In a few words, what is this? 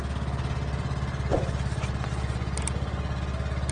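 engine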